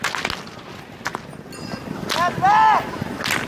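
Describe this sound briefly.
Herdsmen's whips cracking over a herd of horses being driven: about a dozen sharp, single cracks at irregular intervals, with voices in between.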